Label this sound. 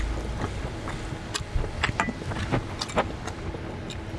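eating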